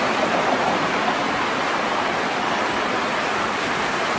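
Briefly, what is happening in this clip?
Steady outdoor street ambience on a quiet city avenue: an even hiss of distant traffic and air.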